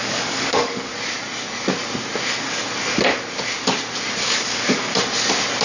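Hands working balls of pizza dough on a countertop: a handful of irregular soft knocks and taps against the counter over a steady hiss.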